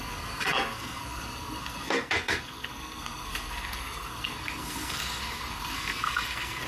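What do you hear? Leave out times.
Eggs cracked against the rim of a non-stick frying pan.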